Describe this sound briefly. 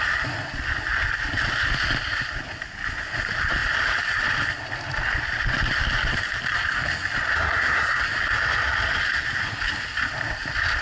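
Wind buffeting an action camera's microphone during a fast ski run.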